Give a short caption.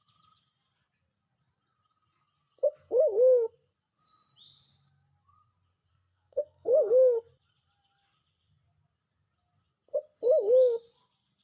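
Sulawesi black pigeon (Turacoena manadensis) calling, a recording used as a hunter's lure.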